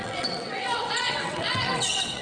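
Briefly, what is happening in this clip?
Basketball game in a gymnasium: a ball dribbling and bouncing on the hardwood court under many voices calling and shouting, all echoing in the large hall.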